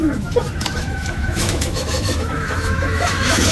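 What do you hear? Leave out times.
Domestic pigeons cooing, several low, rounded coos, mixed with hens clucking in the aviary.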